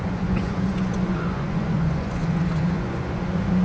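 Steady low hum inside a van's cab, typical of an idling engine and climate fan, with a couple of faint ticks as a cigar is drawn on.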